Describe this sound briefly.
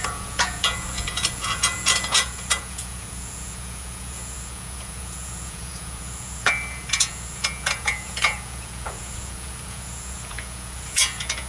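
Scattered sharp clicks and metal knocks from solar tracker parts being handled and fitted, coming in clusters.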